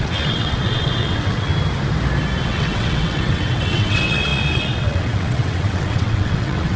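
Busy street traffic: a steady rumble of engines and tyres, with vehicle horns sounding, briefly near the start and then for a few seconds around the middle.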